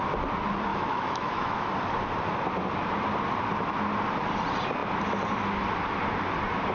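Steady road-traffic noise, an even wash of tyre and engine sound.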